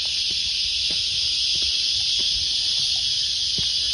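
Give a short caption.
Steady, high-pitched insect chorus droning without a break in the bush, with faint irregular crunches of footsteps on a sandy, leaf-strewn track.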